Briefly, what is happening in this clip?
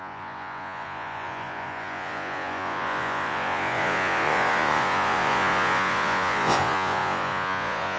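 A car passing along the street.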